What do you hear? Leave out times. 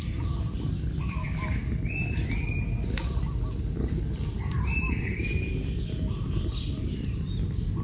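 Birds chirping on and off in short calls, with one brief trill of quick repeated notes, over a steady low background rumble.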